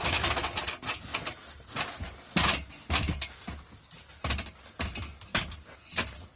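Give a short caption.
Irregular knocks, clicks and rustling from handling a corded circular saw and gear in a small timber room.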